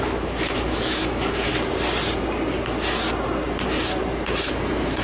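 A short piece of green wax crayon, its paper peeled off, is rubbed on drawing paper in quick upward strokes, about two or three a second. It makes a faint scratchy rasp with a few light ticks.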